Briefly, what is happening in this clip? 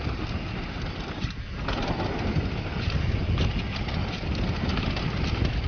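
Wind buffeting an action camera's microphone over the rumble and rattle of a mountain bike rolling fast down a dirt trail.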